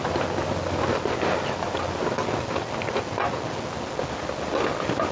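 A 10 mm spanner clicking against a small bolt as the ignition pulse coil mountings are tightened on the engine. The metallic ticks come at irregular intervals, with the sharpest one about three and a half seconds in.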